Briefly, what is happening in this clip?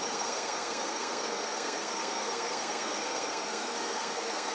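Workshop dust extractor or vacuum running steadily, a constant rush of air with a thin high whine on top.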